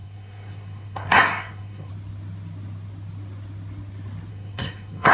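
Two sharp knocks, about a second in and near the end, as metal salt and pepper shakers are handled and set down while seasoning a jug of milk and eggs, over a low steady hum.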